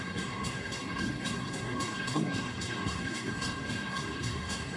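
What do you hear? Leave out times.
Loaded freight flatcars rolling past.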